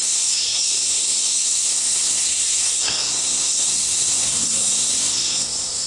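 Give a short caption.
Loud, high-pitched steady buzzing of a summer insect chorus, stepping in level a few times.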